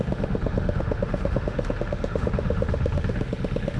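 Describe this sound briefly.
A fishing boat's engine running steadily at idle.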